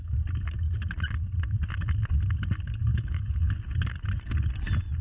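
Pedal go-kart rolling along the track: a steady low rumble from the wheels and frame, with frequent rattling clicks from the chassis, picked up by a camera mounted on the kart.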